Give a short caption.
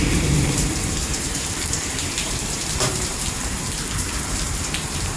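Heavy rain pouring onto wet pavement and puddles, a dense, steady hiss of drops.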